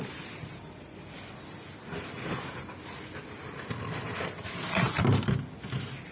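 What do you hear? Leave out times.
Cardboard shoebox being handled and opened by hand.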